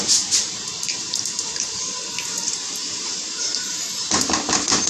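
Chicken pieces in a thick masala cooking in a non-stick wok with a faint sizzle and the odd light tap of a spoon; about four seconds in, the spoon starts stirring and scraping against the pan in quick strokes, about five a second.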